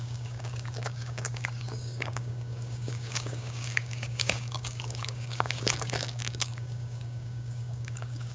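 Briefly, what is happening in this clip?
A miniature schnauzer and a West Highland white terrier biting and chewing pieces of soft cooked dog-food donut held out on a gloved hand, with many short, sharp clicks scattered throughout, over a steady low hum.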